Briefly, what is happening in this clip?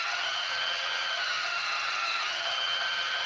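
Bauer 1678E-B portable metal-cutting bandsaw with a fine 24-tooth blade, at turned-down speed, cutting through round aluminum bar lubricated with oil.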